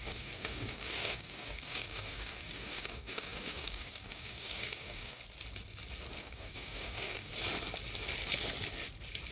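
Wrapping being pulled off a candle by hand: irregular crinkling with some tearing.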